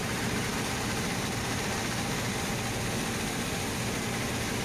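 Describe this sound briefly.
Coffee processing machinery running steadily.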